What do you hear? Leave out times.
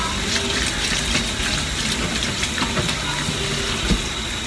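Kitchen faucet running steadily into a stainless steel sink while dishes are hand-washed, with scattered clinks and knocks of dishware and utensils.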